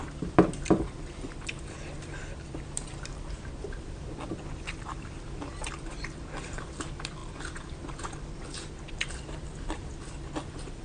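A person chewing a mouthful of rice and pork, with close, wet mouth sounds and many small clicks, and fingers gathering rice on a plate. Two sharper clicks come about half a second in.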